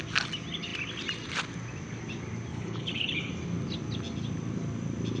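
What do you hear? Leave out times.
Outdoor evening ambience: scattered short bird chirps over a thin steady insect drone and a constant low hum.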